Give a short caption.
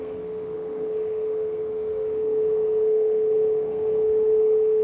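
A single sustained ringing tone held at one steady pitch, with faint higher overtones.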